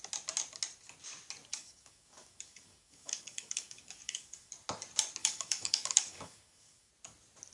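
Rapid light clicks and crackles of a plastic dish soap squeeze bottle being handled and squeezed while soap is poured, in several bursts, the busiest about four and a half to six seconds in.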